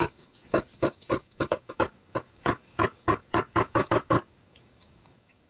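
A knife cutting down through the crisp, browned cheese crust and layers of a baked lasagna: a run of about seventeen short crunches that come louder and closer together in the second half and stop about four seconds in.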